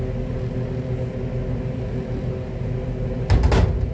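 Kitchen range-hood fan humming steadily, then a glass pot lid with a metal rim clattering twice as it is lifted off the pot and set down on the gas stove's grate, about three and a half seconds in.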